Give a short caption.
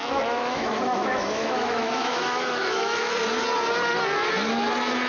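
Several kart cross buggies racing on a dirt track, their high-revving motorcycle engines overlapping and rising and falling in pitch as the drivers accelerate and lift off through the bends.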